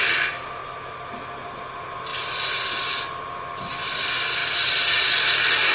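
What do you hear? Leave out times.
A turning tool cutting spinning wood on a lathe, a rasping hiss in several passes.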